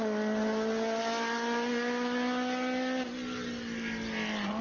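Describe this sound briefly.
Historic racing sports-car engines at full throttle on a wet circuit, car after car. Each one's pitch climbs and drops back at every upshift, over the hiss of tyre spray.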